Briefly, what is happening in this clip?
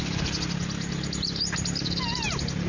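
Indian ringneck parakeets calling.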